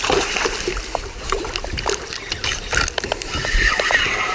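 Water lapping against a small boat's hull, with scattered light clicks as a spinning reel is cranked to reel in a fish.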